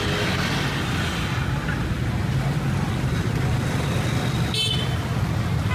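Street traffic running steadily, with a short, high horn toot about four and a half seconds in and a second, lower horn beep about a second later.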